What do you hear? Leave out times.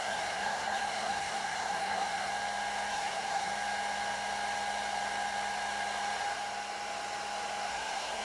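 Hair dryer running steadily: a continuous rush of blown air with a steady motor whine.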